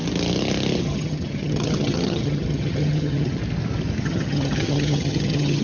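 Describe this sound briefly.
Mini bike engines running and revving as racing bikes ride past close by, over a continuous drone of other bikes' engines.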